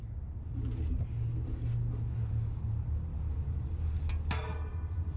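Vehicle engine running, a steady low rumble. A short metallic clink rings out near the end.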